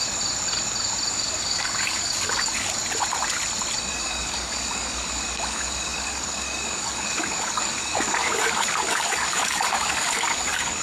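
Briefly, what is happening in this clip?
Hands splashing and scooping in a shallow stream, with water trickling and many small splashes, over the steady pulsing chirr of insects.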